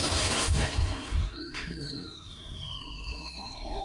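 Thuds and rustling in the first second, then a whistle-like tone that rises briefly and glides slowly down for more than two seconds, like a falling siren or a descending whistle.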